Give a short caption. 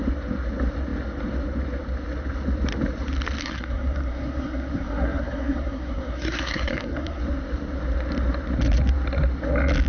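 Paper Tiger catamaran hull driving through choppy water at speed.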